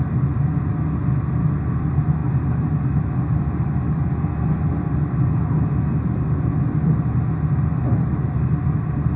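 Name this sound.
train cabin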